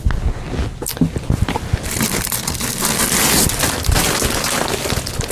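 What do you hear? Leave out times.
Plastic packaging of cross-stitch kits crinkling and rustling as they are handled off-camera.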